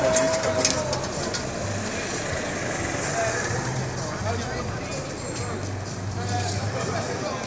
Oude Kerk, Amsterdam - Oude Kerk “Hey Ronnie, is that the Dam Square?”, Amsterdam